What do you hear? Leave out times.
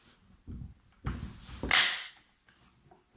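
Sharp clacks and knocks of hard plastic and metal parts as an electric chainsaw is handled and reassembled on a wooden table.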